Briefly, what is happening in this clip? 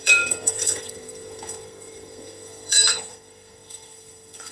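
Water poured from a small bowl into a glass mixing bowl.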